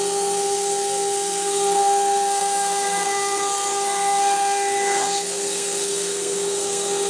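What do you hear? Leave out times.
Electric spindles of an eight-spindle CNC wood router running with a steady whine, their bits engraving lines into a wooden board with a hiss of cutting.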